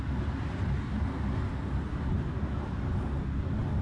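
Loud, steady low rumble of a moving elevated amusement-park ride, heard from on board.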